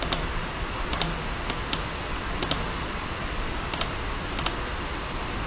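Computer mouse buttons clicking several times, about once a second. Each click is a quick double tick as the button is pressed and released, over a faint steady hiss.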